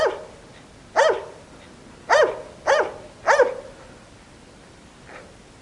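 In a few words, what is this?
dog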